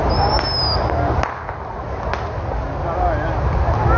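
Crowd chatter punctuated by four sharp firecracker pops in the first two and a half seconds, the loudest about one and a half seconds in. A brief high whistle sounds near the start.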